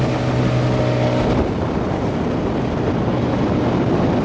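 A small motorboat's outboard motor running under way, with water rushing past the hull and wind on the microphone. A steady engine tone is clear at first, then about one and a half seconds in it gives way to a rougher wash of wind and water noise.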